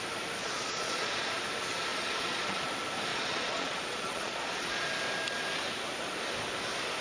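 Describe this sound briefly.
Steady loud machine noise with a thin steady whine running through it, the din of running machinery on a shop floor.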